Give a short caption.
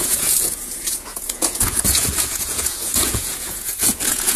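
Hands rummaging through packing material in a cardboard box: foam packing and clear plastic wrap rustling and crinkling irregularly, with a few sharper crackles.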